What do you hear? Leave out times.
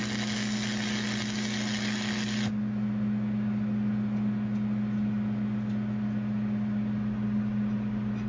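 Scratchy rubbing on steel with a few knocks.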